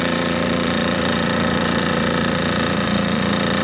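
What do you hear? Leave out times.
Air-cooled diesel generator running steadily under load.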